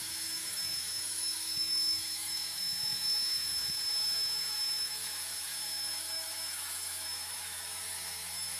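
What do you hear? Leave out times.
Align T-Rex 470 electric RC helicopter on its first test hover after a rebuild.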